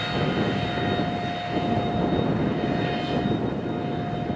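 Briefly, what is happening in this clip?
Case IH 620 Quadtrac's big six-cylinder diesel engine working under load, towing a strip-till bar, with a steady high whine over the engine noise.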